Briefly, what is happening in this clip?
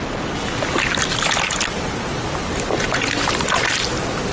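Lumps of wet sand and cement crushed and crumbled by hand in a tub of water: water sloshing and trickling, with gritty crumbling and small clicks that come in uneven bursts.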